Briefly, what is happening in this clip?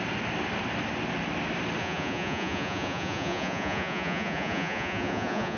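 Plastic film blowing machinery running: the steady mechanical din of an extruder's drive motor and blower.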